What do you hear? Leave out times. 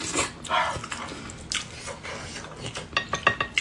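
A person chewing and biting sticky braised meat on the bone, with wet mouth clicks and smacks.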